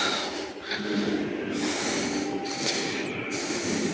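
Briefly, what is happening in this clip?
Breathing close to the microphone.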